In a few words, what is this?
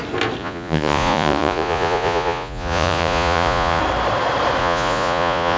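truck engine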